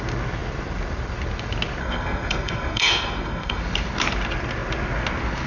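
Small plastic clicks and taps from a paddle shifter being fitted onto the back of a steering wheel, with one sharp snap about three seconds in and a lighter click about a second later.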